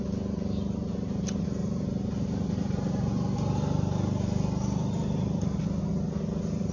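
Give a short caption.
Steady low hum of an engine running without change.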